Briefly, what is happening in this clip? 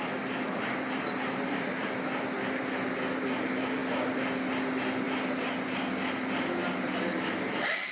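Hand-held pneumatic nutrunner on a balancer, driving bolts into a 70cc motorcycle engine.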